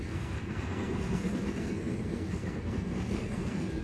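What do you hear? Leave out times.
Freight train passing close by.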